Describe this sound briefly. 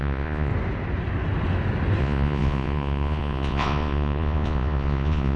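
Freight train rolling past with a steady low rumble of wheels on rail.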